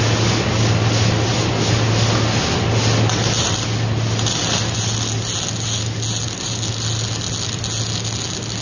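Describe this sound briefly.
MIG welding arc crackling and hissing steadily, with a steady low hum underneath.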